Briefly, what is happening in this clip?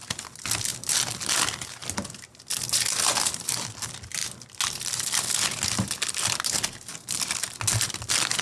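Foil trading-card pack wrappers crinkling and tearing as Topps Chrome packs are ripped open by hand, in irregular bursts with short pauses.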